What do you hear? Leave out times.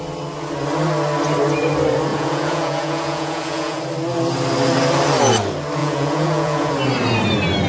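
Quadcopter drone's motors and propellers humming at a steady pitch.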